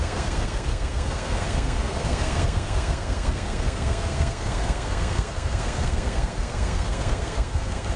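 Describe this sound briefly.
Passenger ferry under way: steady engine noise mixed with wake water churning behind the stern, the engine note slowly rising as it gathers speed.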